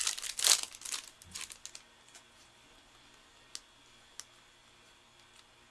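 Panini Mosaic basketball cards being handled during a pack opening: a quick flurry of rustling and card clicks in the first second, then a few sharp, isolated clicks as cards are slid and flicked against one another.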